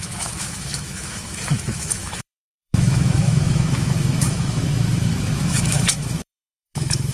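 Dry leaf litter crackling and rustling under a young monkey as it scampers and handles food on the forest floor, with scattered small clicks and one sharp snap about six seconds in, over a steady low hum. The sound cuts out to silence twice for about half a second.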